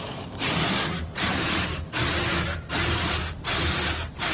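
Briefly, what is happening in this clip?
Automatic car wash working over the car, heard from inside the cabin.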